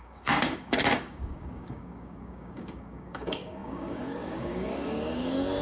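Nespresso Vertuo coffee machine: two sharp clacks as its lid is shut over a capsule. After a faint clink of ice in a glass, its motor starts spinning the capsule to brew, a whine rising in pitch and getting louder over the last two seconds.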